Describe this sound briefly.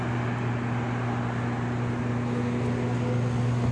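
York packaged rooftop air-conditioning unit running with a steady low hum.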